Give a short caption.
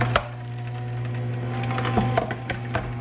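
Aobosi cold press (slow masticating) juicer running with a steady motor hum and whine.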